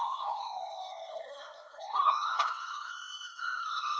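Police siren wailing: a slow falling tone, a quick rise about two seconds in, a short hold, then a slow fall again. A brief click comes just after the rise.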